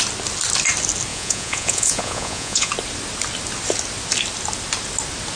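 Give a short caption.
Close-miked wet mouth sounds.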